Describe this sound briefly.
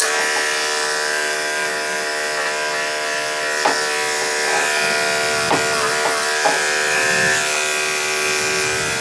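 Electric dog-grooming clipper running with a steady hum, with a few short clicks along the way.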